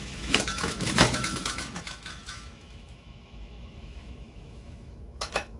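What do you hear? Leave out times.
Akai GX-210D reel-to-reel tape deck fast-winding with a steady hiss.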